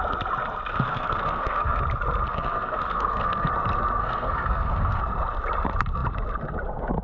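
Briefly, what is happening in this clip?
Muffled underwater noise picked up by a camera below the surface while snorkeling.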